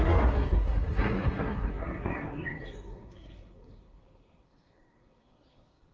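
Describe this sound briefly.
Explosion blasts.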